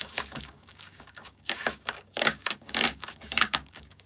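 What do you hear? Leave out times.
A cardboard box being opened by hand: runs of sharp crackling clicks and scrapes as the cardboard and packing are pulled and handled.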